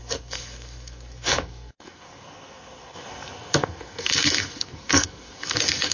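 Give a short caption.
Hands playing with slime: faint crackles and clicks over a low hum while pink fluffy slime is pressed and stretched.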